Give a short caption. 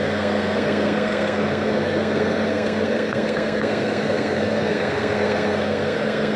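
Backhoe loader's diesel engine running steadily as it works.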